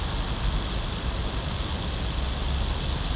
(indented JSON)
{
  "title": "Lokvica, Miren, Slovenia - Buzz from power line",
  "date": "2020-12-19 16:34:00",
  "description": "Buzz from power line in a foggy afternoon. Recorded with Sennheiser ME66.",
  "latitude": "45.88",
  "longitude": "13.60",
  "altitude": "230",
  "timezone": "Europe/Ljubljana"
}